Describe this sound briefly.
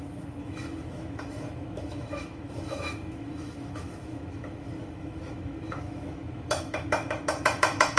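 Metal spoon scraping cooked green chili sambal out of a cream-coloured pan into a bowl, with scattered scrapes and knocks.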